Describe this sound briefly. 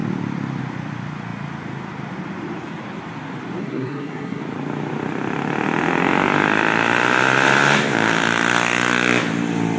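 2011 Honda CBR250R's single-cylinder engine through a Yoshimura slip-on exhaust, its pitch rising and falling as the bike accelerates, slows and rides past.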